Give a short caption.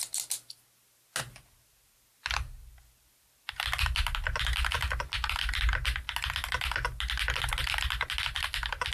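Typing on an NK65 Aluminum V2 mechanical keyboard with aluminum case and plate, lubed and broken-in NK_ Cream linear switches and doubleshot PBT keycaps, its case dampened with polyfil. A few separate keystrokes come first.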